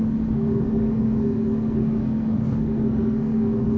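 Steady low mechanical hum with a constant pitch and an even noise beneath it.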